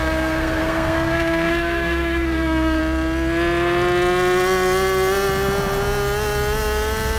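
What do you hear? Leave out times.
Superbike engine running at high revs under load, its pitch climbing slowly and steadily through one long pull.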